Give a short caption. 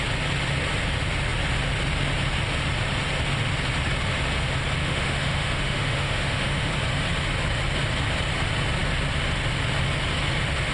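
Helicopter in flight, heard from inside the cabin: the engine and rotor run as a steady low hum under a broad rushing hiss.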